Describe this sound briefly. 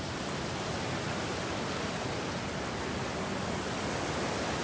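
A steady, even rushing noise with no distinct events, growing slightly louder.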